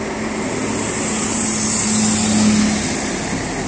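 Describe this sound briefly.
Bayerische Regiobahn Alstom Coradia LINT diesel multiple unit running slowly into the station past the listener.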